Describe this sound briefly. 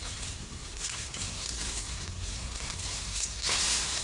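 Leafy branches rustling and shaking.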